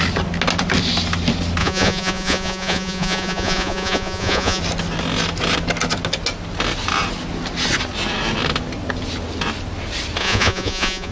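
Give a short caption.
Plastic dashboard trim and vent parts of a 1995 Mercedes-Benz C280 (W202) being pried and handled with a small screwdriver: scattered clicks, scrapes and rattles.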